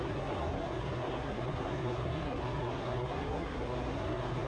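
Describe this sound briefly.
Steady mechanical hum and airy hiss of a running fan, with a faint steady tone over it.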